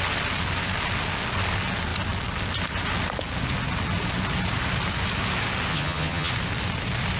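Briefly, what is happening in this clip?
Rain falling on an umbrella canopy: a steady hiss with scattered drop ticks.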